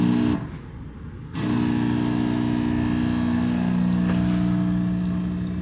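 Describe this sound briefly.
AnZa espresso machine's pump humming as an espresso shot is pulled.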